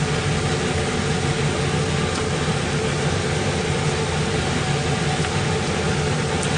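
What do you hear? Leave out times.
Steady hum and hiss of a kitchen fan running, with a few faint clicks as chopsticks set cut negi leek pieces into the sukiyaki pot.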